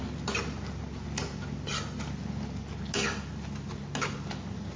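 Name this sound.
stirring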